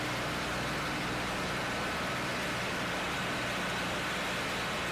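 Small ride-on tractor's engine running steadily as it drives, loud and close, with a steady low drone under a heavy hiss.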